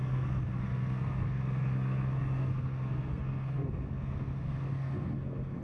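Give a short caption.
A 1990 Peterbilt dump truck's Caterpillar six-cylinder turbo diesel engine running at a steady speed, with a steady low drone.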